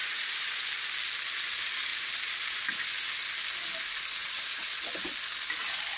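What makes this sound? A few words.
frying food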